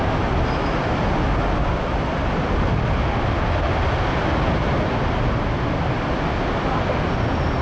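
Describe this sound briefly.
Heavy rain falling, a loud, steady, even rushing noise, over a low rumble that may include traffic.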